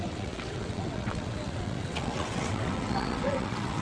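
Steady road-traffic rumble with faint, indistinct voices of people around, and a few light clicks; the sound cuts off suddenly at the end.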